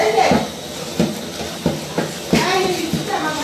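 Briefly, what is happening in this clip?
A wooden cooking stick knocking and scraping against the side of an aluminium pot while stirring a thick white mash.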